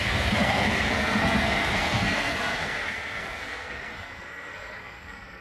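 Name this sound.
freight train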